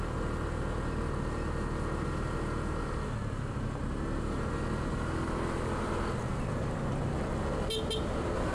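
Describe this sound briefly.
Motor scooter running steadily while being ridden over a rough concrete road, its engine note shifting slightly a couple of times, with a heavy rumble of wind and road noise at the handlebar microphone.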